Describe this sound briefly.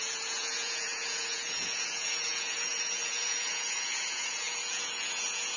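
Makita 100 mm angle grinder running free in the hand, with nothing being cut.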